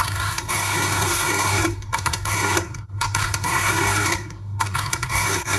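Black Ericsson rotary-dial telephone being dialled: the finger dial is wound round and let go several times, each release whirring and clicking as the dial runs back to rest, one digit after another.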